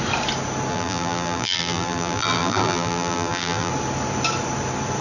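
Milk being poured between a plastic bottle and a steel saucepan, with three sharp clinks of the metal pan in the middle and two fainter ones after, over a steady low hum.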